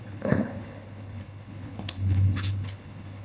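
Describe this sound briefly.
A few faint, scattered clicks and taps of a scalpel blade pressing down on the hard dish as it cuts dried African violet pollen sacs in half, over a low steady hum.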